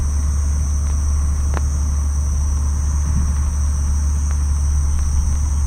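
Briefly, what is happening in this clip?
Steady, even high-pitched chirring of night insects.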